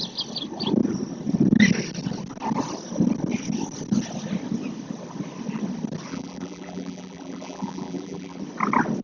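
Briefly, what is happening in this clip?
Wetland ambience: birds calling over a low, steady rumbling background.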